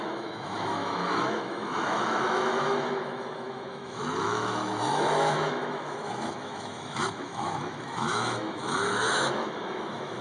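Grinder monster truck's supercharged V8 revving hard and falling off again and again as the truck jumps and wheelies, with a few sharp bangs about seven seconds in.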